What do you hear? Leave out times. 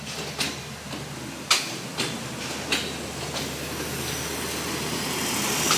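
Pakistan Railways Green Line express passenger coaches rolling past at speed.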